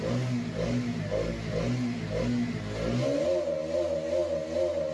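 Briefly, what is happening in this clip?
Bajaj Pulsar NS200's single-cylinder engine revved while standing in neutral for a sound check after accident repairs. It starts with a run of short throttle blips.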